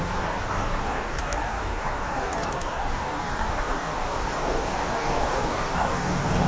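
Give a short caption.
Steady rushing road noise from riding an electric mountain bike.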